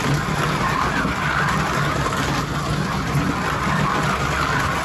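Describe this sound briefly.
Two Scalextric slot cars, a Ford XW Falcon and a Tyrrell F1 car, lapping a plastic track: small electric motors whining and tyres and guides running in the slots. The sound swells and fades again and again as the cars go round.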